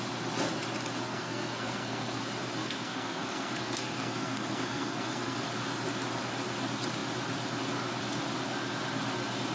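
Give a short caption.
Steady drone of kitchen ventilation, with a couple of sharp clicks as a knife works the slipper lobster tail against a plastic cutting board.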